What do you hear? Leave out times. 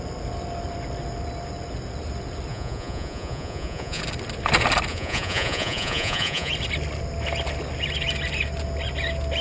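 Baitcasting fishing reel working a topwater toad lure.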